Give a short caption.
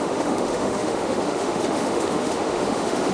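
Steady rain falling on the street with water running and dripping.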